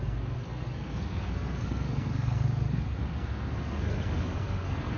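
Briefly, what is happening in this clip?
Street traffic.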